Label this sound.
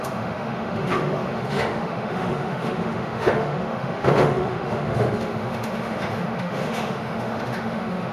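MIG welder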